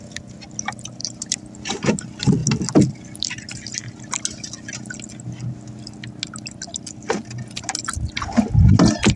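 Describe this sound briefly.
Water lapping softly against a small wooden outrigger boat, with scattered clicks, rustles and a few sharper knocks as fishing line and a bait hook are handled.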